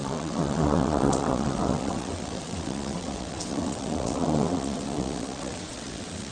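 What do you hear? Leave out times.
Steady rain falling through trees with rolling thunder.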